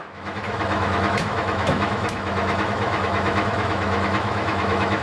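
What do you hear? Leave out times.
Vacuum pug mill running with a steady motor hum.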